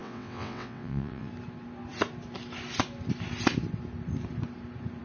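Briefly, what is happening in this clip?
Exploding Kittens playing cards being handled and fanned through in the hands.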